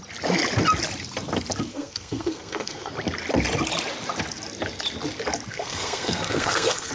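Oars of a rowboat pulling through water: splashing and swishing of the blades, with a few knocks from the oars and oarlocks, the strokes coming about every three seconds.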